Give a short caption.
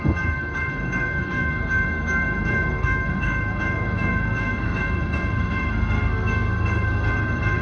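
Railroad grade-crossing bell ringing steadily in an even, repeating ding as a BNSF freight train approaches.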